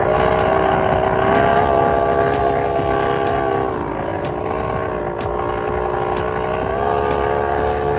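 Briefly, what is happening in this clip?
Several F1 powerboats' two-stroke V6 outboard engines running together while the boats are held tethered at the pontoon. The engine notes waver and dip and rise a few times.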